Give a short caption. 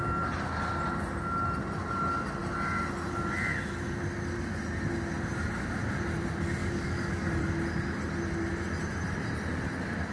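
Heavy construction machinery running: a tracked excavator travelling on its tracks and a roller compactor working, a steady diesel drone with a steady high whine over it and a few short chirps.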